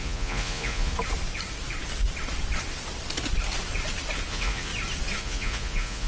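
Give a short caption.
Forest ambience.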